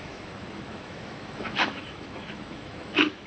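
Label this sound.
bird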